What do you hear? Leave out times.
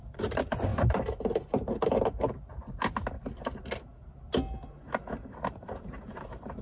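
Hand tools and plastic parts clicking, clinking and rattling in irregular bursts while working on the heater blower resistor and its wiring under a VW Transporter T5 dashboard. There is a scatter of sharp single clicks.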